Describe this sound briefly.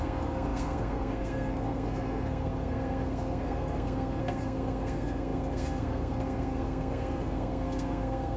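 Scania L94UB city bus running at a steady speed: a constant diesel engine drone with the steady whine of its loud ZF automatic gearbox. A few light clicks or rattles come through now and then.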